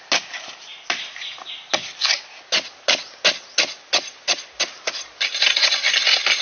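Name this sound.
hoe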